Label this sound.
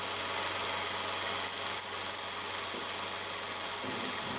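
film projector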